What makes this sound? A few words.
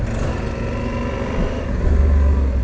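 motorcycle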